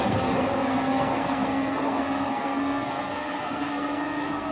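Trenitalia E.464 electric locomotive and its regional train running away down the line: a steady electric whine over rolling noise, slowly fading as it recedes.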